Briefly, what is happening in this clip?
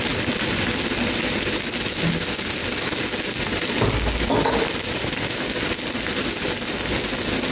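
Barbecue sauce sizzling in a saucepan of hot butter and sautéed onions and garlic, a steady crackling sizzle.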